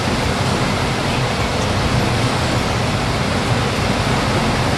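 Steady rushing background noise with a low hum underneath, unchanging throughout, with no distinct knocks or clicks.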